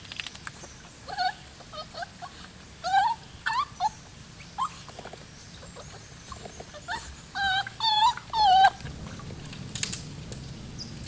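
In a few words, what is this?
puppy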